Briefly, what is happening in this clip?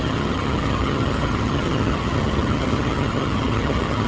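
Steady low rumble of restaurant room noise.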